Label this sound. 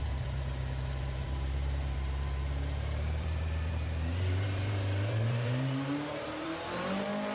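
car engine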